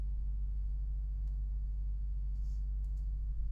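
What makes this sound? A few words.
computer keyboard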